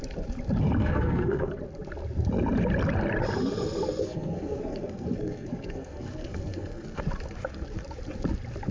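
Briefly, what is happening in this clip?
Scuba diver breathing underwater through a regulator: loud bubbling bursts of exhaled air a few times, with short high hisses of inhaled air between them.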